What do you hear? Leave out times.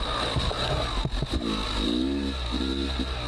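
Yamaha YZ250X two-stroke single-cylinder dirt bike engine revving up and falling back again and again as the throttle is worked on the trail, with scattered sharp knocks over the running engine.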